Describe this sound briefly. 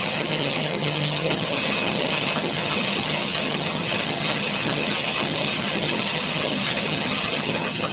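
Old Ruston diesel engine with a large flywheel running steadily, belt-driving a wood-cutting band saw, a continuous mechanical din with a steady high whine over it.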